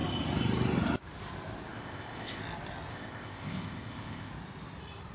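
Road traffic noise: a steady rumble of passing vehicles that drops abruptly to a quieter, even hiss about half a second in.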